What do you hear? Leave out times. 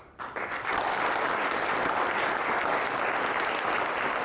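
Audience applauding.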